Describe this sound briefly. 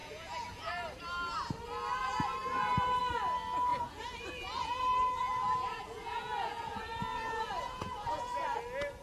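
Distant voices of softball players calling and chanting across the field.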